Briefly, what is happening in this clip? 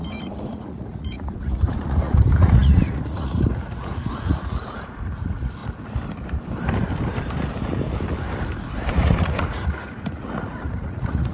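Losi Baja Rey 1:10 scale 4WD RC truck driving on gravel and grass: its brushless electric motor whines as it speeds up and slows, with the tyres crunching over loose gravel.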